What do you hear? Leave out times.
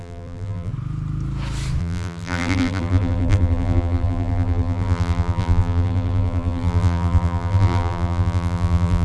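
Vehicle engine running under load as it is driven along a rough offroad track.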